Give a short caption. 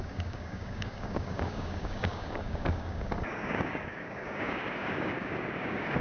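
Wind noise on a bicycle-mounted camera's microphone while a lorry passes close alongside.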